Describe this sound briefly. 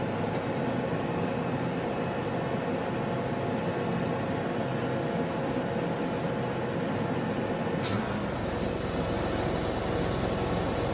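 2012 Doosan DBC 130 CNC horizontal boring mill running, with a steady mechanical hum as its rotary table turns.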